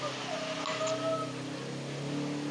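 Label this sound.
voices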